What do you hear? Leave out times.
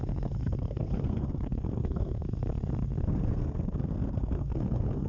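Wind rushing over the microphone of a motorcycle at road speed, steady throughout, with the engine and tyre noise beneath it.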